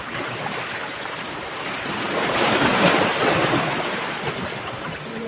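Small sea waves lapping and washing against shoreline rocks, a steady rush that swells louder for a moment about two seconds in.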